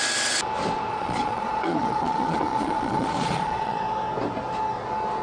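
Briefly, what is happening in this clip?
Belt-grinding head on a surface grinder running against a steel sword blade, with a loud, steady abrasive grinding and a high whine.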